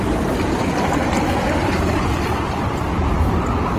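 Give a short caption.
A motor vehicle running close by on the street.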